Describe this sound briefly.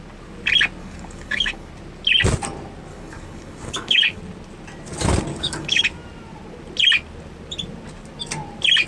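Budgerigars chirping.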